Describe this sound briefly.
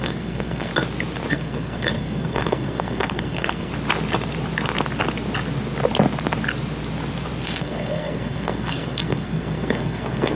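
Close-miked chewing and mouth sounds of someone biting and eating a Twinkie, a soft cream-filled sponge cake, with many short clicks and smacks scattered throughout.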